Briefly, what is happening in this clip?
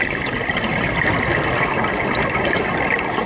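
Scuba breathing underwater through a regulator.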